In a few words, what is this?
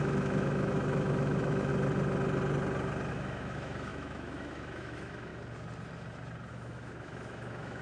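tractor engine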